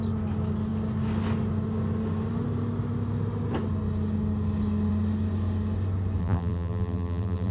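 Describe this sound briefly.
John Deere tracked excavator's diesel engine running steadily, its note stepping up and down as it works, with occasional sharp cracks and crunches of wood and sheet-metal debris as the barn is broken up.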